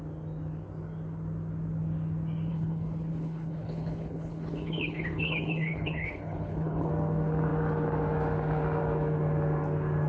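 A bird chirps a quick run of short descending notes about halfway through, over a steady low hum that grows louder in the last few seconds.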